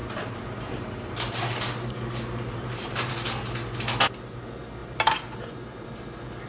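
Wet handling of a whole butterflied tilapia in a glass baking dish of marinade: the fish being turned and rubbed by hand, then a spoon clinking against the glass dish a few times, over a steady low hum.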